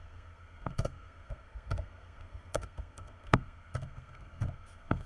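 Computer mouse clicking about ten times at irregular intervals over a steady low hum.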